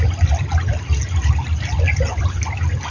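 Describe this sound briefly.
Shallow river water trickling and lapping over stones, with scattered small drips and splashes, over a steady low rumble.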